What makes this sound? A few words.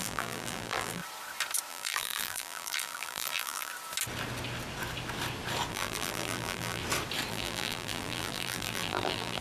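power tool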